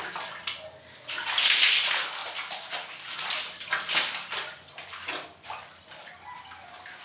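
Bucket bath: water scooped from a bucket with a plastic dipper and poured over the body, splashing in several pours, the longest and loudest about one and a half seconds in.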